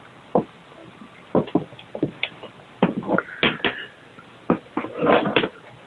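Old leather cowboy boots stepping on a wooden floor: a dozen or so sharp heel knocks at uneven spacing, with a short scuffing cluster near the end.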